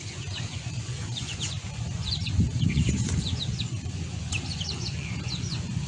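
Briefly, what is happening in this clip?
Chickens clucking and chirping in the background over a steady low hum, with a few sharp clicks from a curved blade cutting raw chicken pieces.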